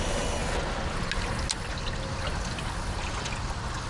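Steady wind and lapping water around a small aluminium boat, with two sharp clicks a little over a second in.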